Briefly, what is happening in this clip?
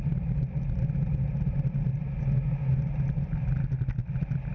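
Steady rush of wind and tyre noise from a road bicycle ridden at about 20–25 mph, a deep unbroken rumble on the camera's microphone.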